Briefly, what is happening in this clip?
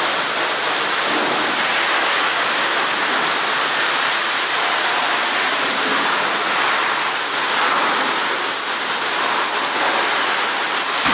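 Steady loud rushing noise.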